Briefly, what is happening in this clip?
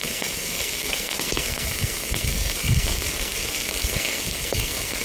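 Rain: a steady soft hiss with irregular sharp drips tapping on a nearby surface, and a few dull low thuds.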